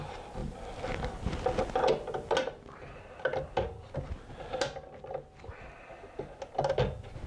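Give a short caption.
Scattered metal clicks and light knocks as a miter saw's outer blade washer and arbor bolt are handled and fitted back onto the arbor.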